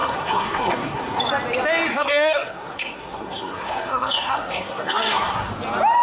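A basketball bouncing on a hard court during play, with players calling out to each other throughout and several short sharp sounds.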